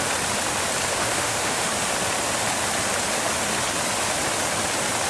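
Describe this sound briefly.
Waterfall and cascading water: a steady, even rush of falling water with no breaks or changes.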